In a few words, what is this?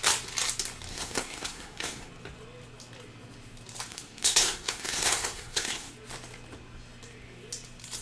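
foil wrapper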